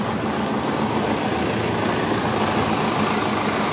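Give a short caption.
Motor vehicle engines running nearby.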